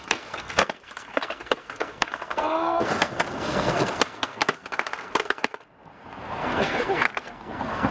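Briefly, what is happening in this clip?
Skateboard wheels rolling on a concrete sidewalk, with repeated sharp clacks and slaps of the wooden deck hitting the pavement as tricks are tried and the board shoots away.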